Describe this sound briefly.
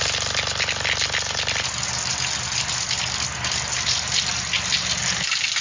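Water gushing steadily, with a low steady hum underneath.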